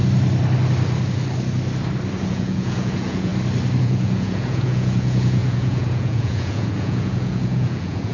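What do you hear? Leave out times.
Lifeboat running at sea: a steady low engine drone over the wash of waves and wind noise.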